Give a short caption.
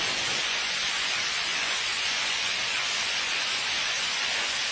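Truck-mounted multiple rocket launchers firing a salvo: the rocket motors make a steady, loud rushing hiss that runs on without a break.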